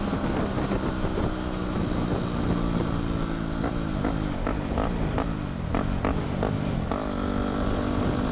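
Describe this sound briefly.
Yamaha WR250 supermoto's single-cylinder four-stroke engine pulling hard under throttle.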